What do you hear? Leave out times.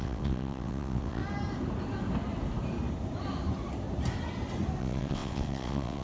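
Bumper car in motion on the track: a steady low rumble from the car running over the floor, with occasional sharp clicks.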